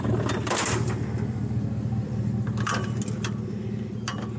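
A few sharp clacks and rattles as a rolled strap is pulled out of a plastic truck-bed toolbox, with the loudest clack near the end, over a steady low hum.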